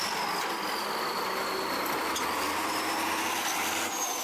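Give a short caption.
Tatra 815 8x8 trial truck's diesel engine working hard under load as the truck crawls over steep dirt mounds, its note shifting as the driver works the throttle. A high whine rises and falls several times on top of it.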